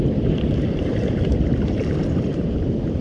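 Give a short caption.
Steady rush of sea water and wind on a wearable camera's microphone while wading in shallow surf.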